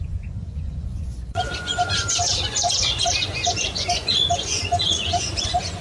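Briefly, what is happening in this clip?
Outdoor birdsong.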